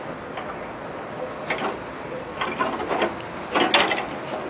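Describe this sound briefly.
Heavy welded-steel industrial cart rolling over pavement on 8-inch poly-on-iron casters, with a steady rolling noise.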